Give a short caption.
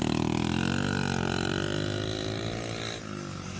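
Honda CRF70F's small four-stroke single-cylinder engine being ridden around a dirt motocross track, its pitch rising and falling repeatedly as the throttle is opened and rolled off.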